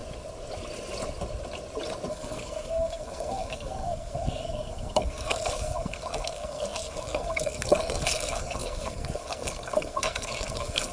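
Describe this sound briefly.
Water trickling and splashing as a kayak is paddled: drips and small splashes from the paddle strokes and water moving along the hull.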